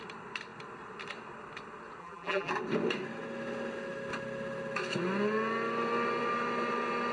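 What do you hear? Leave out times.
Startup sequence of the ESU LokSound XL V4.1 sound decoder in an LGB model of the Rhaetian Railway Ge 6/6 I 'Krokodil' electric locomotive, played through the locomotive's speaker: pantograph, main switch, transformer spin-up and compressor.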